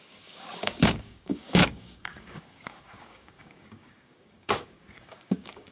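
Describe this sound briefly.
Packaging of a box of Panini Flawless trading cards being handled and opened on a table: a run of knocks and taps.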